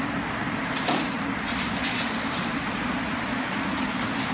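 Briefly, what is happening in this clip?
Forearms and hands striking the wooden arms and trunk of a Wing Chun wooden dummy: sharp wooden knocks at irregular intervals, about nine in all, over a steady background hiss.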